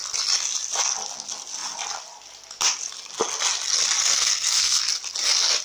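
Clear plastic packaging bag crinkling and crackling as hands pull it open, in uneven bursts with a brief lull and a sharp snap about three seconds in. It stops suddenly near the end.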